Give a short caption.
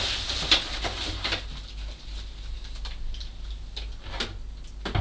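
Small handling noises off-frame.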